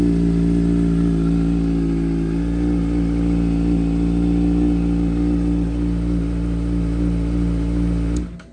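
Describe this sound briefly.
Kawasaki Ninja ZX-25R's 250 cc inline-four through an Austin Racing GP1R de-cat exhaust, dropping from a rev back to a steady idle.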